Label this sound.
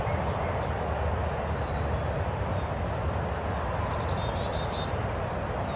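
songbird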